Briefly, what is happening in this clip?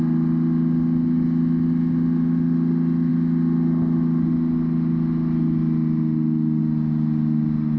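LAV-25 light armored vehicle's Detroit Diesel V6 diesel engine running steadily while the vehicle swims under power, a constant low drone.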